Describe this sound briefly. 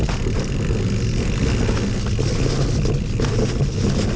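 Mountain bike rolling off and descending a dirt trail.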